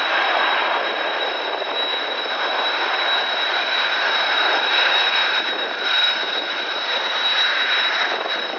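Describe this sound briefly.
Jet engines of a Boeing E-767 AWACS aircraft, its two General Electric CF6 turbofans, running as it flies past, a steady jet noise with a high whine.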